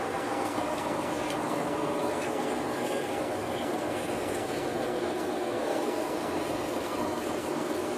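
Steady truck-engine drone with several held tones, from a radio-controlled dump truck crawling through shallow water.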